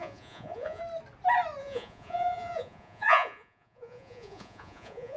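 A dog whining and yowling in a string of short pitched calls, some rising and falling, with one sharp bark about three seconds in.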